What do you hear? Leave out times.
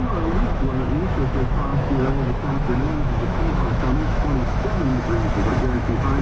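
Car cabin noise at highway speed, a steady low tyre and road rumble, with a radio announcer talking continuously over it.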